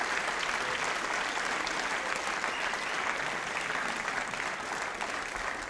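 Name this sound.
audience applause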